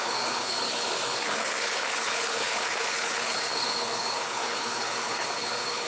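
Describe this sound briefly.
Bissell CleanView Compact Turbo upright vacuum cleaner running steadily, a constant motor whine over the rush of suction.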